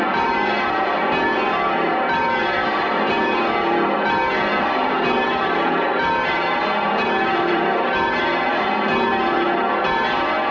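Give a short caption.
A ring of ten full-circle church bells sounding in a rapid, continuous stream of strikes as they are rung down. The sound is loud and close, heard from inside the bell chamber.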